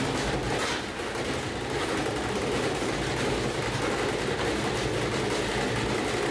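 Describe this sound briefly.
Gorenje WNHEI front-loading washing machine spinning hard with a load of soaking wet clothes: a loud, steady rumble with rattling as the machine shakes itself apart.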